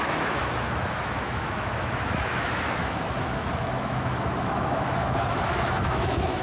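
Road traffic: cars passing on the street alongside, their noise swelling twice, with wind rumbling on the phone microphone, heaviest near the end.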